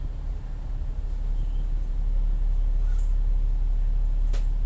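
Double-decker bus's diesel engine idling, heard from inside the bus as a steady low rumble. It grows a little louder about two seconds in, and there is a single sharp click near the end.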